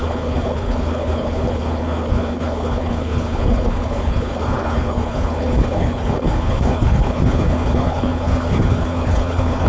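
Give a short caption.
Triumph Explorer motorcycle's three-cylinder engine accelerating.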